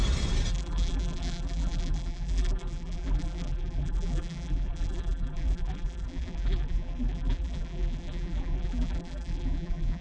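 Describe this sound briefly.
Empty coal hopper cars of a CSX freight train rolling past close by: a loud, steady rumble of steel wheels on rail with frequent short clacks and rattles.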